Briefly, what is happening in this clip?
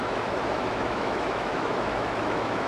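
Rushing river water running over rapids, a steady wash of noise.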